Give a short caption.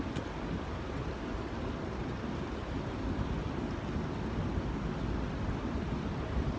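Steady rush of sea water and wind, with a low rumble of wind on the microphone.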